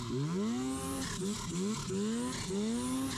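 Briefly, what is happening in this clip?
Snowmobile engines revving hard and easing off again and again, the pitch climbing and dropping in quick repeated swells, as sleds are ridden through snow.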